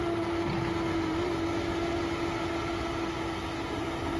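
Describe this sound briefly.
Barko knuckleboom log loader's diesel engine and hydraulics running under load with a steady whine as it swings a log.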